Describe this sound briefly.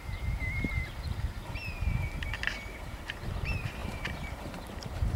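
Hoofbeats of a German Sport Horse moving over sand arena footing: dull, muffled thuds in a running rhythm, with birds chirping in the background.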